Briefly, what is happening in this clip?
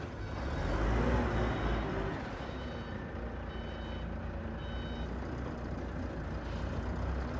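Engine of a LUTON self-loading concrete mixer running and revving under load as the machine drives and works its loading bucket. A faint beeping warning alarm sounds in two short runs.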